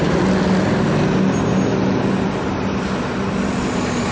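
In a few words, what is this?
bus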